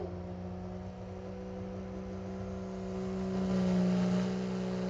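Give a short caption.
Turbocharged diesel pickup running at full throttle under load while pulling a sled.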